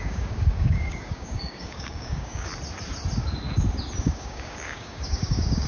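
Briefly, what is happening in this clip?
Outdoor ambience of small birds chirping and trilling, with occasional low thumps from walking.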